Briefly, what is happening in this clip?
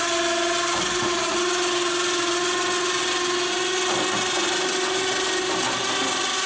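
Electric winch motor whining steadily under load as it winds in its cable and hoists a heavy steel snowblade from the road to upright.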